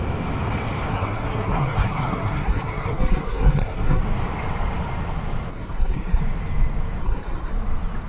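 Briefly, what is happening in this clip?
Jet engines of an Airbus A321 rolling out on the runway after landing.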